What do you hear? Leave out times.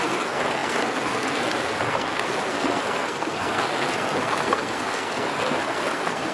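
Stream water rushing steadily over rocks, an even, unbroken rushing with no change in level.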